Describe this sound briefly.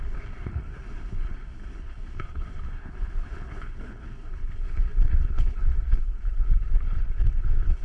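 Wind buffeting the microphone of a body-worn camera while riding downhill, with the swish and scrape of a board sliding over packed snow.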